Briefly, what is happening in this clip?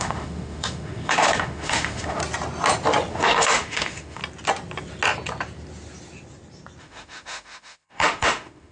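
Thin pieces of light wood being handled, rubbed and knocked against a tabletop: scattered light clicks and short scrapes.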